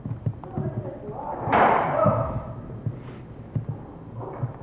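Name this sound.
bang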